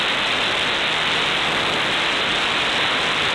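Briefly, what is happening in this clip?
Loud, steady rushing hiss on the onboard microphone of a flying radio-controlled model airplane, wind and propeller noise, with a faint low hum from its motor that wavers slightly in pitch.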